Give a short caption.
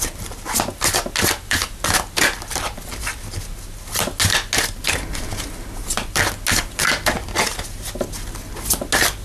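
Deck of oracle cards being shuffled by hand.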